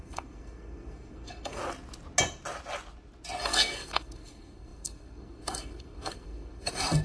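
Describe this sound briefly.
Metal spoon stirring a thick mixture of condensed milk, sugar and melting butter in a metal pot, scraping and clinking against the pot's sides and bottom at irregular intervals, with a few louder strokes.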